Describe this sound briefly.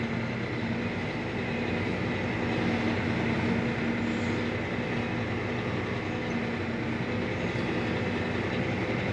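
John Deere tractor engine heard from inside the cab, working under heavy load as it pulls a disc stuck in mud out on a chain.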